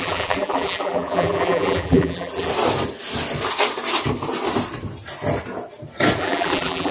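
Hand screwdriver tightening a ground screw into a sheet-metal bathroom exhaust fan housing: a run of irregular scraping strokes, loudest a little past halfway through.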